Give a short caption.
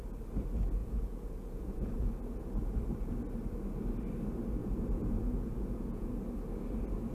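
Steady low road and engine rumble of a moving car, heard from inside the cabin, with a few louder low bumps.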